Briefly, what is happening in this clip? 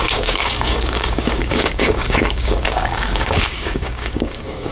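A person biting and chewing thin-crust pizza, the crisp crust crunching in many short crunches.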